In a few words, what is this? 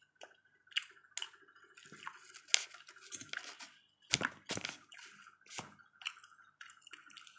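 chewing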